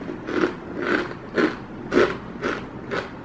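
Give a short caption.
Someone chewing a mouthful of crunchy Mamee Monster dried fried-noodle snack.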